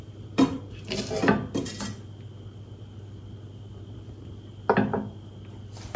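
Spatula scraping fried chicken pieces out of a nonstick frying pan and knocking against the plate: a cluster of scrapes and knocks about half a second in, then two more single knocks later on, over a steady low hum.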